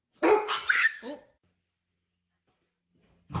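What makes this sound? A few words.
cat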